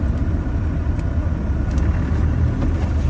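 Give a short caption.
Off-road vehicle driving through snow, heard from inside the cabin: its engine and tyres run steadily.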